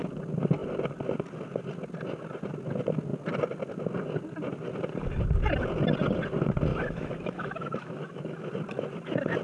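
Kayak paddle strokes splashing and dripping as a sit-on-top kayak is paddled through shallow sea water, with a low buffeting rumble about five and a half seconds in.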